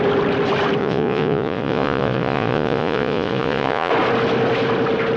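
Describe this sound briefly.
Fishing boat's engine running steadily over a constant rushing noise.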